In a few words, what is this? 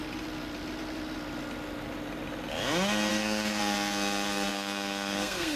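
chainsaw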